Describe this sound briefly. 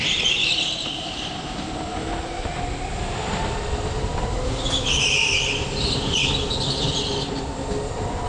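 Electric go-kart driven hard, heard from on board.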